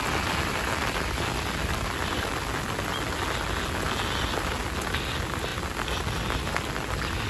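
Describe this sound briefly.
Steady light rain falling: an even hiss with many small drop ticks.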